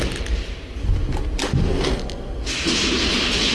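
An airsoft rifle being handled during a magazine change: a few sharp clicks and knocks, then a rustling hiss of gear about two and a half seconds in.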